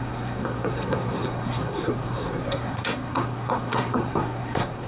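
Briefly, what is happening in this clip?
Irregular small clicks and taps of a screwdriver working the screws out of the head of a Pittsburgh 12 V air compressor, with small metal parts knocking on the bench.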